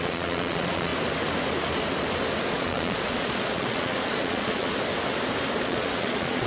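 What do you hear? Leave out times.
Steady rush of water from a rocky creek and waterfall, a continuous even noise.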